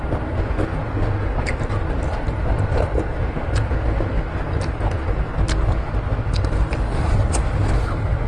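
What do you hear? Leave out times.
Close-up eating sounds: instant noodles slurped and chewed, with short clicks of a metal spoon and fork against the bowl, over a steady low background rumble.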